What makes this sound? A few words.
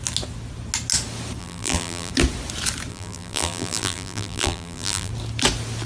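slime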